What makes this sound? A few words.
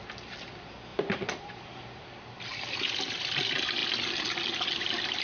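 hose spray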